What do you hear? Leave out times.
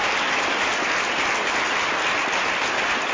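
Audience applauding and cheering in a large hall.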